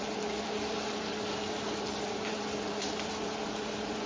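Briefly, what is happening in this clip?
A spoon stirring and turning fish curry in a nonstick karahi, with scattered scrapes and light clicks against the pan as the sauce simmers. A steady machine hum runs underneath.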